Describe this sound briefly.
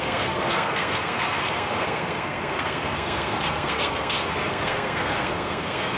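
Empty coal hopper wagons rolling past in a steady stream: a continuous rumble of steel wheels on rail, with frequent clicks and clatter from the wheels and rail joints.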